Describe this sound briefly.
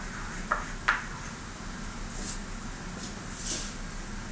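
Steady low hum of classroom room noise.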